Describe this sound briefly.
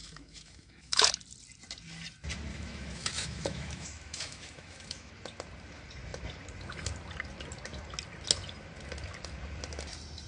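Dried fish being cut on a curved iron blade fixed to a wooden board: scattered knocks, cracks and scrapes as the hard fish is pushed through the blade.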